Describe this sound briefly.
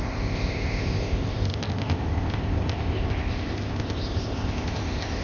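City street traffic at an intersection: bus and car engines rumbling steadily as vehicles idle and pass.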